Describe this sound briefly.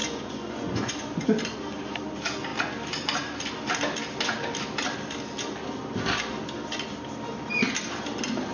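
Irregular metallic clinks, taps and knocks of hands and tools on the hoisted Toyota 2JZ engine and V160 transmission as it is worked free of the car.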